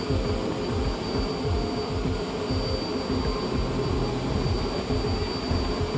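A homemade jet engine, its combustion chamber fed by an electric centrifugal blower running at about 95%, running steadily under power. It gives an even combustion roar with a steady high whine through it.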